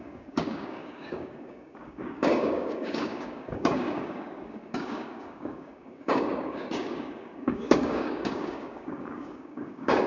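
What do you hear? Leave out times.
Tennis ball struck back and forth with rackets in a rally on an indoor court. Each hit is a sharp pop with a long echo in the hall.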